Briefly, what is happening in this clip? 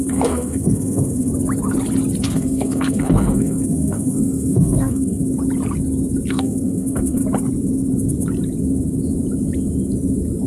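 Kayak paddle strokes in calm water.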